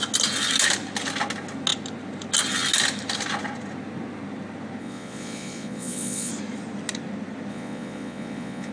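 Coins fed into a vending machine's coin slot, clinking and rattling down through the coin mechanism in two bursts: one right at the start and another about three seconds in.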